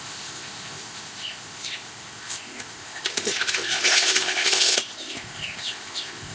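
Rice poured from a steel bowl into a blackened metal cooking pot, a loud rushing pour of about two seconds that starts a few seconds in. Faint bird chirps around it.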